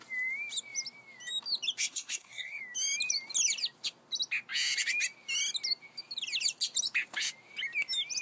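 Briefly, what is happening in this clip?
Oriental magpie-robin singing softly and almost without pause.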